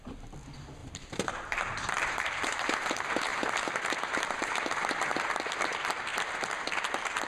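Audience applause: a crowd clapping, starting about one and a half seconds in and quickly filling into steady, dense clapping.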